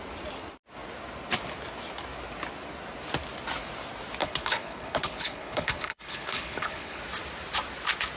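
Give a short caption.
Dry leaves and plant stems crackling and snapping in quick, irregular sharp clicks.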